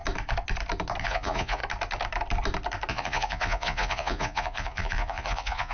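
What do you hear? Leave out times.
Continuous fast typing on an NTC KB-5181EN keyboard with vintage Alps SKCM Salmon clicky switches: a dense run of sharp keystroke clicks. The board is heard both bare on its metal mounting plate and fitted in its thick plastic case with a metal back panel, which damps the switch sound.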